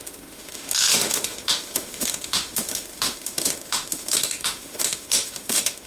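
Schwinn Sidewinder's chain and derailleurs clicking as the pedals are turned by hand and the gears are shifted to test the derailleur adjustment. An irregular run of sharp ticks and clacks, about three a second, begins with a louder rattle a little over half a second in.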